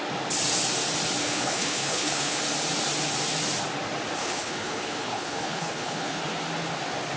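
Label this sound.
spray gun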